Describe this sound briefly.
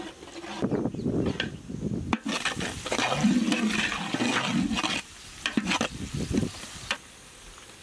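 Chopped vegetables frying in oil in a large cooking pot, sizzling, while a metal ladle stirs and scrapes through them in repeated strokes.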